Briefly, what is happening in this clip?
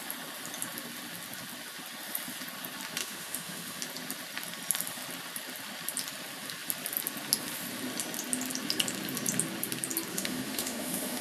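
Balls of rava pakoda batter deep-frying in hot oil: a steady sizzling hiss with many scattered crackles and pops from the bubbling oil.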